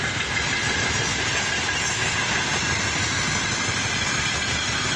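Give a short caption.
Freight train's open gondola wagons rolling steadily past, the wheels rumbling and clattering on the rails with a faint steady high ringing above.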